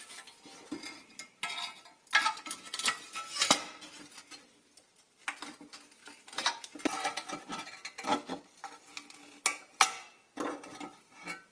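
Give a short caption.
Rusty pressed-steel toy jeep parts being handled and taken apart by hand: irregular metallic clinks, clanks and scrapes with a slight ring as the body, windshield frame and grille knock and shift.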